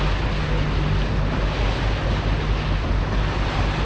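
Steady low engine rumble of a boat under way on the river, with water rushing and wind buffeting the microphone.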